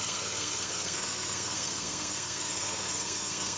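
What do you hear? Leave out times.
Harbor Freight Predator 212cc single-cylinder four-stroke engine running steadily a little above idle, just after its first cold start, turning a belt-driven military air compressor pump.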